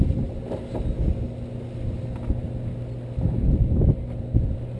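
Fishing boat's engine running with a steady hum, while wind buffets the microphone in gusts, strongest near the end.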